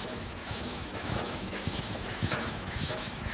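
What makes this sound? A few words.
sanding block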